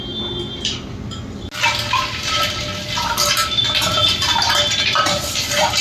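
Metal spoon stirring ice cubes in milk in a steel pot: irregular clinks of spoon against ice and metal with a light sloshing, starting about two seconds in.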